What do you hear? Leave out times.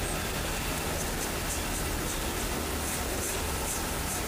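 Paintbrush strokes on paper.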